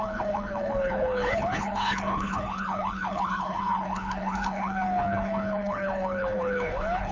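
Fire engine sirens sounding together, heard from inside the cab. A rapid yelp cycles without a break over a slow wail that falls for several seconds, then sweeps back up about one and a half seconds in and again near the end. A steady low drone runs underneath.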